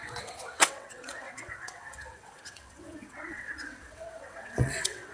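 Handling noise from a handheld camera being carried while walking: a few scattered sharp clicks and a low knock near the end, under faint voices.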